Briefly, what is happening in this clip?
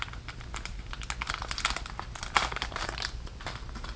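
Clear plastic parts bag and packaging crinkling and rustling as they are handled and opened, with scattered small crackles and clicks.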